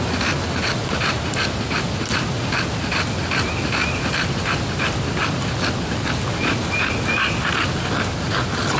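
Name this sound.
dog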